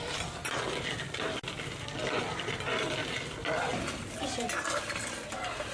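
Metal spoon stirring and scraping around a metal pan of heating sugar syrup, with scattered sharp clinks against the pan.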